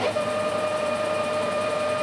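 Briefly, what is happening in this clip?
Metal lathe turning slowly while a parting tool cuts into a knurled workpiece.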